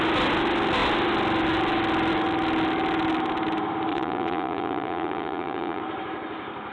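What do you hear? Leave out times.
A 1920s or early-1930s Jacobsen two-stroke engine running steadily on its stand.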